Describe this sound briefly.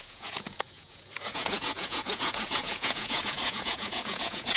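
Folding hand saw cutting through a dry dead branch, with quick, even back-and-forth strokes.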